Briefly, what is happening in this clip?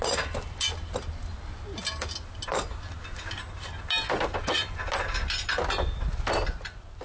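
Irregular metal clanks and knocks of steel suspension parts and hand tools as a trailing arm is worked into place on a rear axle.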